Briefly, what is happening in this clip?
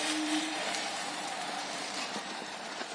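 Vegetable paratha cooking on a hot iron tawa, a steady faint sizzle.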